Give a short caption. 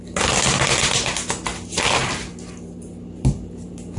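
A deck of tarot cards being shuffled.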